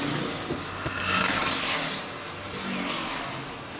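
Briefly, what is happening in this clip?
Car driving along a road, with engine and road noise heard from inside the cabin, swelling and fading a few times.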